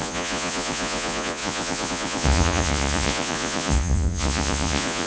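Shielded heavy machine gun on a ship's deck mount firing sustained rapid fire, a steady run of evenly spaced shots, with heavier low booms coming and going from about halfway through.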